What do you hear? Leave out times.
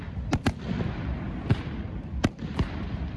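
Aerial firework shells bursting in a rapid, irregular series of sharp bangs over a steady low rumble.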